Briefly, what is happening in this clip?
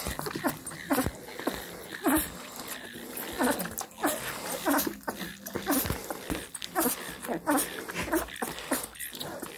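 Irish Wolfhound puppy suckling from a feeding bottle.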